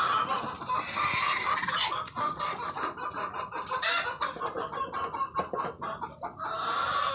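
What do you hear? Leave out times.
A flock of ayam kampung, Indonesian native chickens, clucking and calling in a coop, with several longer, louder bouts of calling.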